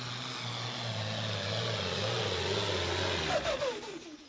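Turbocharged diesel engine of a 9,300 lb Super Farm pulling tractor running hard under load as it pulls the sled. About three and a half seconds in its pitch falls as the engine comes off the throttle, and the sound fades away.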